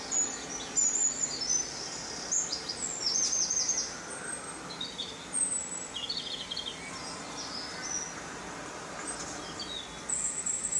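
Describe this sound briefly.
Small songbirds chirping from a bird video played on a television: many short, high chirps in quick clusters throughout, over a steady faint hiss.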